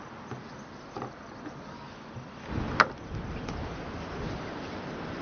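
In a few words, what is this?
knocks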